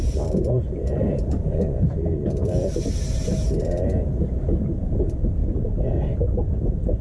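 Spinning reel being cranked against the load of a bent rod, its gears and handle making a ratcheting mechanical whir, over a heavy low rumble that cuts off suddenly near the end.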